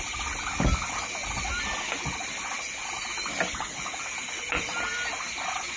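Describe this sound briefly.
Water running from a pipe and splashing into a plastic tub.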